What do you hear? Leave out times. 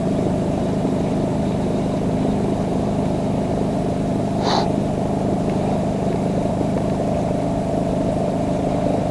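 Small single-cylinder petrol outboard engine running steadily, pushing the boat along at an even pace.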